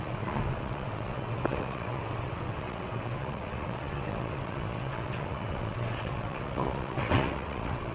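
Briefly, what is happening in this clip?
A steady low hum runs throughout.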